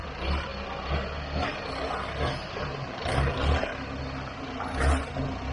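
Off-road four-wheel-drive's engine revving in bursts on an obstacle, its deep rumble swelling and dropping several times, with a few short rushes of noise, the loudest about four and a half seconds in.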